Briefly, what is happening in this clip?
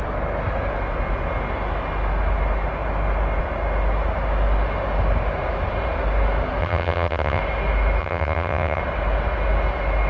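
Airbus A319 jet engines running at taxi power as the airliner taxis, a steady engine noise with a deep rumble and a high, even whine.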